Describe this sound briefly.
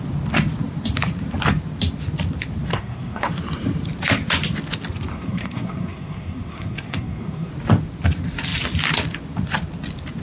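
Book pages rustling and being turned: scattered light clicks and crinkles.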